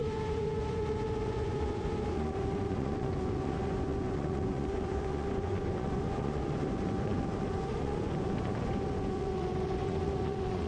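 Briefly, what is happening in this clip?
Brushless motors and three-blade 7-inch propellers of a 7-inch long-range FPV quadcopter in flight: a steady hum with overtones over rushing wind.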